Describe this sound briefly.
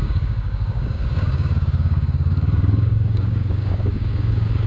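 Honda CB500X's parallel-twin engine running steadily under load as the motorcycle climbs a rough dirt track.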